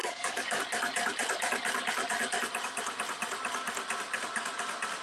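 Chain-stitch McKay sole-stitching machine starting up about a quarter second in and running with a fast, even clatter of about eight stitches a second, stitching through about three-quarters of an inch of firm leather at a boot's heel.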